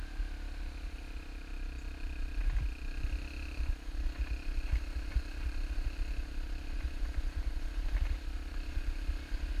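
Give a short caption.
Dirt bike engine running steadily at cruising speed, its pitch rising and easing a little, with heavy wind buffeting on the microphone.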